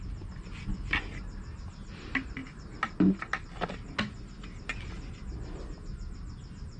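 Scattered clicks, scrapes and knocks of hands handling an empty plastic IK Foam Pro 2 sprayer bottle while pushing a metal valve stem out through a hole drilled in its side. The loudest knock comes about three seconds in.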